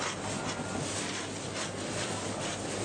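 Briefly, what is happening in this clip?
Butcher's knife working through meat: quick, repeated scraping and cutting strokes, over a steady low machine hum.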